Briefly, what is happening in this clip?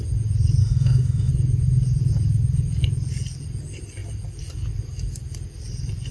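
Outdoor ambience.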